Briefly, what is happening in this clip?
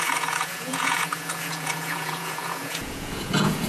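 Abrasive scouring pad scratching across a small flat piece of silver in short strokes, brushing it to a matte finish.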